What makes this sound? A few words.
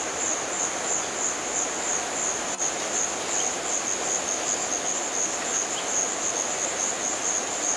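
insects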